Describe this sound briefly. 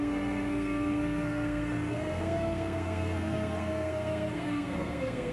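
KATO NK-3600 truck crane's diesel engine running steadily under the load of a heavy lift.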